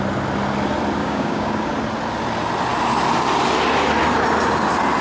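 Road traffic noise from engines and tyres on the street, swelling to its loudest a little after halfway through as a car goes by.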